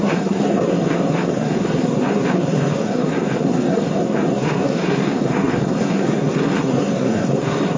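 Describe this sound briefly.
Airbrush compressor running with a steady hum while the airbrush sprays paint with a light hiss.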